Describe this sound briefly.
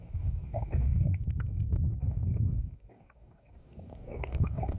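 Muffled underwater rumble and gurgling of water moving against a camera held below the surface, swelling and easing unevenly, with a few faint clicks.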